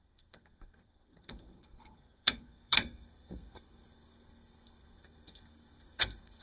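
The aluminium and stainless-steel parts of a homemade kayak sail-mast fitting being handled: scattered light clicks and three sharp knocks, two close together about two to two and a half seconds in and one more near the end.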